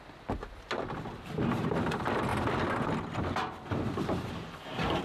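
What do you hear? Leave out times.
Camping gear being pulled out and moved about in a van's rooftop cargo box: irregular knocks, clatter and rustling, starting and stopping throughout.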